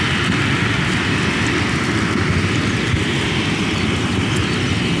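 Boeing 737-800's CFM56 turbofan engines running at taxi power as the jet rolls slowly: a steady low rumble with a hissing whine above it. A few brief low knocks break through it in the middle.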